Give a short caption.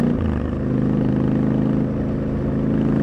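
Triumph Scrambler 1200 XC's 1200 cc parallel-twin engine idling at a standstill.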